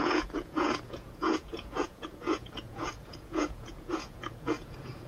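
A person chewing a crispy coconut wafer roll with her mouth closed: faint crunches about two a second, growing softer as the bite breaks down.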